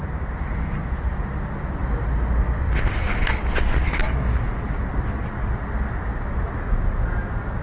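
Low rumbling handling noise from a small camera worn on a cat's collar as the cat moves. About two and a half seconds in comes a short run of sharp clicks, ending in one loud knock, as the camera bumps against something.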